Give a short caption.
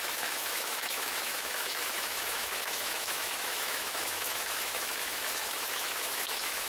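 Heavy rain falling steadily, an even hiss with scattered sharper drop ticks.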